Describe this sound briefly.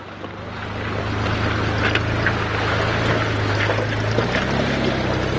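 Jeep CJ engine running at low speed as it crawls through a rocky river, its pitch stepping up and down a few times with the throttle, over rushing, splashing water.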